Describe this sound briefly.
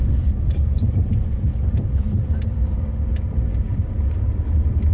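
Car driving along a road, heard from inside: a steady low engine and road rumble, with scattered light clicks.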